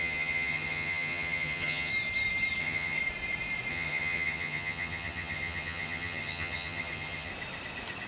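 Insects droning in a steady high-pitched chorus of several tones, one of which turns into a fast pulsing about halfway through while the whole sound slowly fades. A few short high bird chirps come in the first two seconds.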